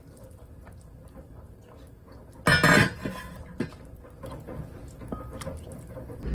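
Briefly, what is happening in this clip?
A ladle clattering against a stainless steel soup pot while soup is served into a bowl.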